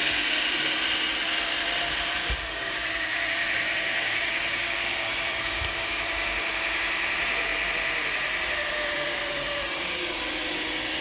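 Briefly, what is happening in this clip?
Radio-controlled model Volvo FH16 tipper truck driving, its electric drive motor and gearbox giving a steady, layered mechanical whine.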